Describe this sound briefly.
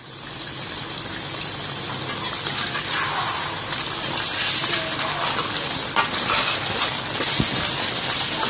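A thick chicken curry bubbles and sizzles in a steel kadai while a spatula stirs through it, with scattered scrapes and clicks of the spatula against the pan.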